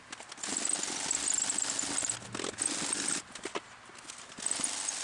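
Petrobond foundry sand pouring into a wooden molding flask over the pattern: a steady hiss of falling grains in two runs of a few seconds each, the first starting about half a second in, with a few light clicks between them.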